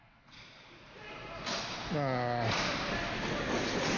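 Inline hockey play in a large hall: two sharp clacks of stick and puck, about a second and a half and nearly three seconds in, with a man's drawn-out shout of "ah" between them, over noise from the game that grows louder.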